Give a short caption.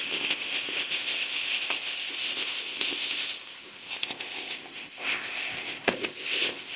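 Clear plastic wrapping crinkling and rustling as it is handled and pulled off a fan heater.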